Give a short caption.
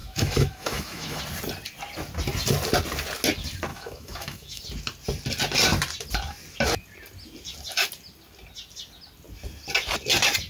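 Metal skimmer stirring and tossing noodles in a large aluminium pot, with irregular scrapes and clatters against the pot's side.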